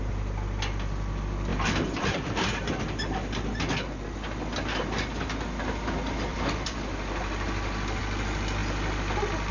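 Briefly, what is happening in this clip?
A 1988 Caterpillar D4C crawler dozer's diesel engine running steadily.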